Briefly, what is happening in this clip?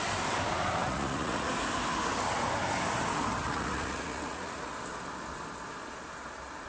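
Class 205 'Thumper' diesel-electric multiple unit approaching, its English Electric four-cylinder diesel engine running.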